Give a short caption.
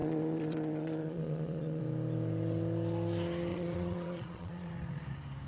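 Peugeot 106 XSi's four-cylinder petrol engine driven hard on a track course: revs climb, drop at each gear change and climb again.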